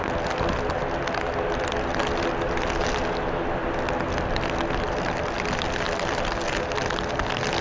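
ATR 72-600 turboprop taxiing, its two Pratt & Whitney PW127 engines and propellers running with a steady hum of several held tones. It is mixed with rain noise and scattered sharp ticks of raindrops.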